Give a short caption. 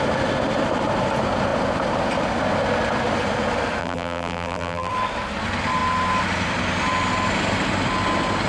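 Caterpillar D9N bulldozer working, its diesel engine running steadily under load.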